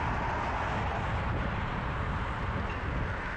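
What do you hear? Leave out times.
Wind buffeting the microphone of a camera riding on a moving bicycle.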